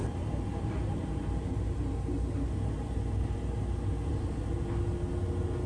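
Airport people-mover tram in motion, heard from inside the car: a steady low rumble with a faint steady hum above it.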